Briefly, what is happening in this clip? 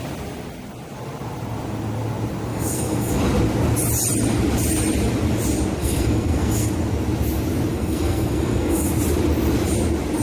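MTR M-train running past the platform without stopping.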